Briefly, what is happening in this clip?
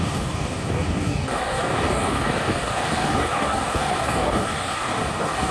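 Heavy dump truck's diesel engine running as it backs up.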